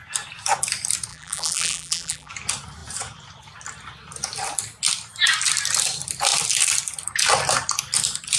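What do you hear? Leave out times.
Irregular rustling and crackling in short bursts that come and go, over a faint low hum.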